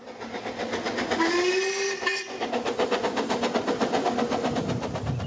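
Narrow-gauge steam locomotive working hard, its exhaust beats coming fast and even, about seven a second. A steam whistle sounds for about a second, starting about one and a half seconds in.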